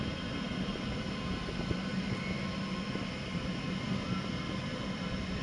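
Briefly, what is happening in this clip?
Delta WASP 3MT large delta 3D printer running, heard from inside the hollow vase it is printing: a steady mechanical hum with several constant whining tones from its motors and fans.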